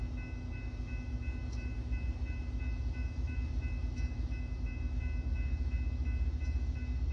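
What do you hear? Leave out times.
BNSF coal train approaching behind a GE ES44AC diesel-electric locomotive, its low engine rumble slowly growing louder as it nears. A steady high whine runs over the rumble.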